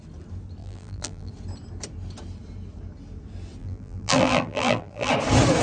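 Toyota forklift's six-cylinder diesel engine starting on its freshly reinstalled and calibrated injection pump. It catches about four seconds in with a few loud coughs, then settles into a steady idle.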